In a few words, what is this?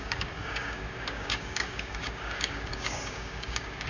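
hand tool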